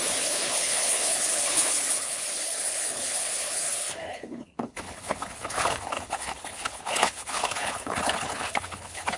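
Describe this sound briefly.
Pressure washer spraying a high-pressure water jet onto a rusty steel refrigerator door.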